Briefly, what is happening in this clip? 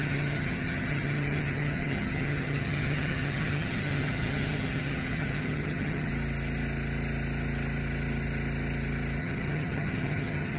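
Pressure washer running steadily while its foam cannon sprays a hissing stream of snow foam.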